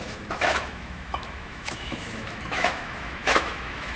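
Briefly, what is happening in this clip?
Steel mason's trowel scraping and tapping as cement plaster is worked onto a concrete plinth: irregular short scrapes and knocks, with a faint low hum underneath.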